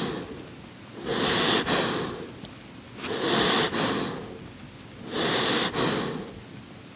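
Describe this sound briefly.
A dozing dog breathing close to the microphone.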